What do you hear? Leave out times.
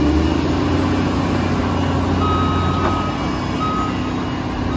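Diesel engine of a Mack LE front-loader garbage truck running, with a reversing alarm beeping steadily for much of the time.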